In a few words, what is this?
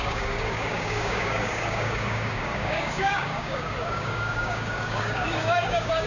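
fire engine siren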